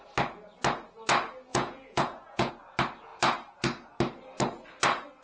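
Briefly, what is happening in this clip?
Wooden rolling pin beating down on a sheet of pastry dough on a table.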